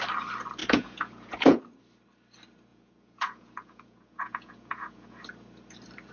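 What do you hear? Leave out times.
Handling sounds of soldering repair work on a flashlight's LED board: scattered small clicks, taps and scrapes of a soldering gun, needle-nose pliers and wires on a workbench mat.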